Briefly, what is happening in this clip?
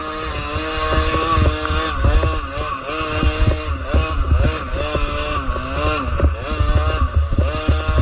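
Small 50cc dirt-bike engines revving up and down over and over, with several engine notes overlapping at times.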